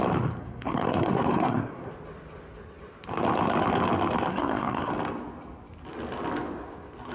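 Fast buzzing rattle of a steel-and-abaca-paper sound sculpture, its paper bowls shaken by a speaker playing a score of heartbeats and sine tones. It comes in five swells of a second or two, the longest about halfway, and the last two are fainter.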